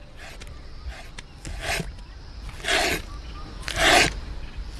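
A bottle gourd being shaved into thin slices with a hand-held planing tool: a run of rasping scraping strokes, about one a second, louder from about two seconds in.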